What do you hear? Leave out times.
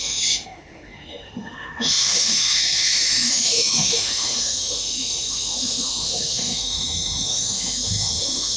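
Paint spray gun hissing steadily as it sprays paint onto a car's bodywork.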